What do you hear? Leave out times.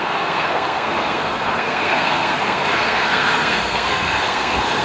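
Cessna Citation Latitude business jet on landing approach, its twin Pratt & Whitney Canada PW306D1 turbofans making a rushing jet noise with a high whine.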